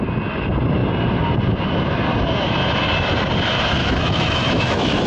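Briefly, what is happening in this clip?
Four-engined Airbus A380 jet airliner on final approach to land, flying low overhead: its engine noise builds steadily louder and brighter.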